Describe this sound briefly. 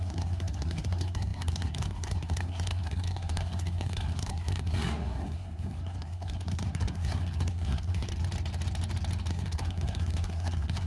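A drag-racing Chevrolet Nova's engine idling heavily with a deep, steady rumble.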